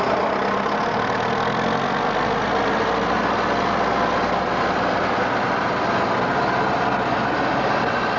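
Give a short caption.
Diesel engines of road-paving machinery, a Caterpillar motor grader among them, running steadily with a dense hum of engine tones.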